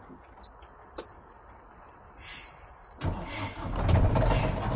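Sailing yacht's engine-panel alarm buzzer sounding as a steady high beep for about two and a half seconds while the ignition is on, cutting off as the inboard engine cranks and starts. The engine then settles into a steady idle.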